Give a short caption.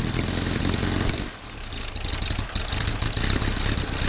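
VW Beetle's air-cooled flat-four engine starting and running steadily at idle.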